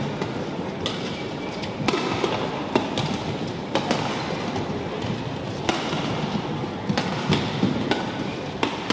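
Badminton rackets striking the shuttlecock in a fast men's doubles rally: sharp cracks about once or twice a second, over a steady hall noise.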